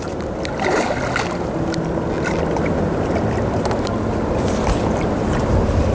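Wind buffeting the microphone over choppy lake water, with a hooked carp splashing and swirling at the surface close to the bank and a few short sharp splashes or clicks.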